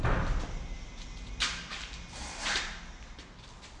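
A heavy truck wheel and tyre being worked off its hub by hand: a thud at the start, then two short scraping swishes about 1.4 and 2.4 seconds in.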